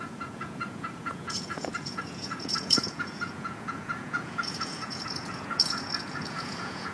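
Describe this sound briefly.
Animal calls.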